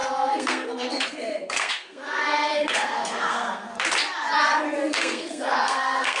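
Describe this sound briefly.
A group of children singing a hymn together, clapping along.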